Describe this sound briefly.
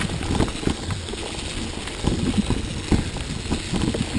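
Bicycle rolling over a bumpy dirt forest trail: irregular low rumbling and knocking.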